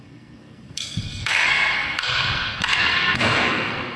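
Four sharp clacks, about half a second to a second apart, as a wooden bo staff and steel sai strike each other. They sound over a loud, echoing wash of sound in a large hall.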